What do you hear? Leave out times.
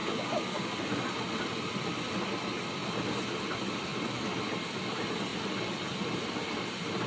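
Kitchen blender's motor running on its lowest setting, driving a 3D-printed gearbox that turns a large gear cube: a loud, steady whirring.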